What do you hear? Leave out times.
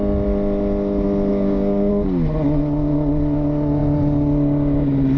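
Sportbike engine heard from the moving bike.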